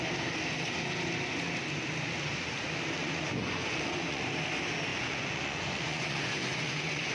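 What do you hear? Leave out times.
Street noise on a waterlogged road.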